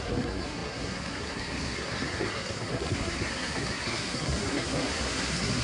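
Wind buffeting a handheld microphone over faint outdoor street ambience, a steady low rumble with no clear events.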